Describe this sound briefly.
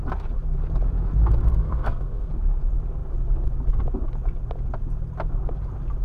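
Jeep driving a rough, muddy dirt trail, heard from inside the cab: a steady low engine and drivetrain rumble, with frequent irregular knocks and rattles as it bumps over ruts and potholes.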